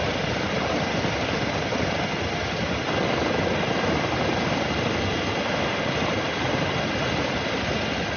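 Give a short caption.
MH-65 Dolphin helicopter's twin turboshaft engines and rotor running steadily in a hover, heard at the open cabin door, with a steady high turbine whine over the rotor noise.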